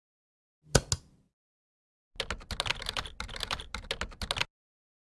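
Two quick clicks about a second in, then rapid typing on a computer keyboard for a little over two seconds. Another click comes right at the end.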